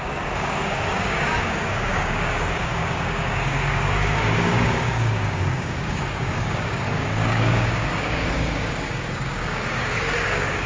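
Street traffic: a city bus's engine running as it passes, then the engines and tyres of other vehicles, swelling about five and again about seven and a half seconds in.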